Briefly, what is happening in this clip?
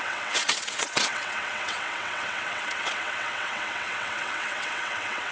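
Soft clicks and rustles of shredded cheese, lettuce and pico de gallo being dropped by hand onto a tortilla on a plate, over a steady background hiss.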